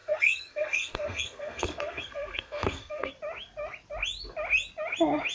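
Guinea pig wheeking: a steady run of short rising squeaks, about three or four a second, with a few sharp knocks among them. The calling is loud, which the owner puts down to the guinea pig expecting water.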